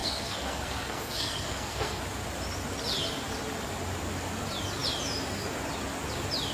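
Small birds chirping: short, high, downward-sliding calls at irregular intervals over a steady outdoor background noise.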